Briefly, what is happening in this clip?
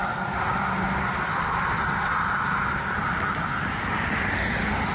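Road traffic going by: steady tyre and engine noise from passing cars.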